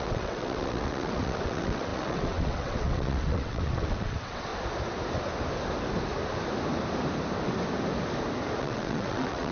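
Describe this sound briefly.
Whitewater rapid on a river, a steady rushing roar of water pouring over a rocky drop. Wind buffets the microphone in a few low gusts along the way.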